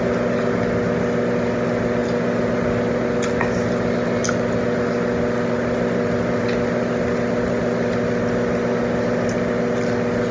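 A steady low electrical hum with a few faint, brief clicks.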